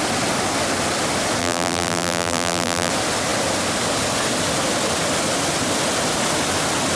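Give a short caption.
River water rushing down a small cascade between boulders: a loud, steady rush of white water.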